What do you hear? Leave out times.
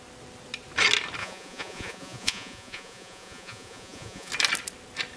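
Socket ratchet clicking as it runs a timing chain guide rail bolt into the engine case.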